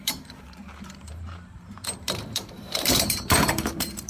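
Steel scaffold coupler clicking and clattering as it is handled and worked off a scaffold tube. There are a few sharp clicks, then a louder metallic clatter near the end.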